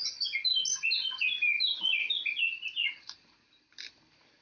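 A songbird singing a quick run of chirping notes that steps down in pitch and stops about three seconds in, followed by a few light clicks.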